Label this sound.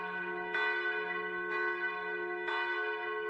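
church bell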